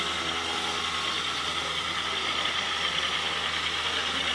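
Simulated diesel truck engine running steadily from a radio-controlled model semi truck's sound module as the truck drives slowly past.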